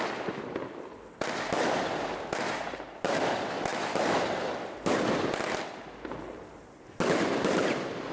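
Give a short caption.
Legend Fireworks 'Heavy Legend' multi-shot cake firing shot after shot, its colour bursts alternating with salute reports.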